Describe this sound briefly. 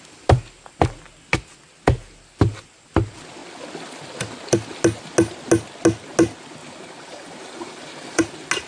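Machete chopping into a wooden post: a few heavier thuds.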